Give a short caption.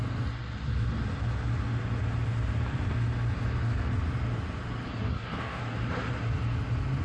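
Steady low mechanical hum.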